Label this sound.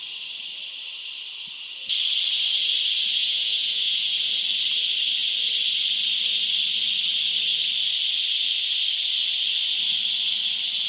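insects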